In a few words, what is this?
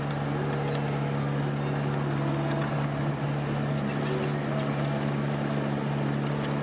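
engine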